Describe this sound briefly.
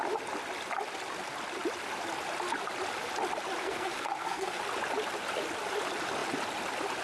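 Shallow rocky stream rushing over stones, a steady water noise, with small irregular splashes as stones are lifted out of the water.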